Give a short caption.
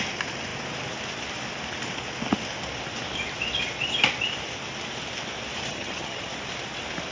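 Steady rain falling, with scattered single drops ticking louder.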